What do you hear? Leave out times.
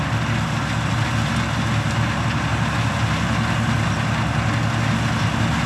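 Older New Holland combine harvester cutting barley: its diesel engine and threshing machinery running steadily, growing gradually louder as it comes closer.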